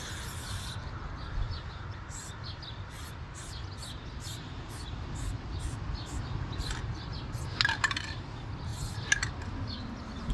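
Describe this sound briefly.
Aerosol spray-paint can hissing in many short taps.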